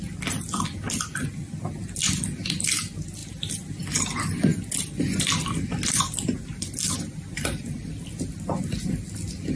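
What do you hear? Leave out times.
A person chewing sticky sweet potato close to the microphone.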